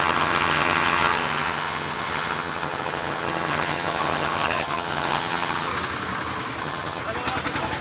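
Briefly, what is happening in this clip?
Single-cylinder diesel engine of a two-wheel power tiller running steadily as it hauls a trolley loaded with straw, with people's voices over it.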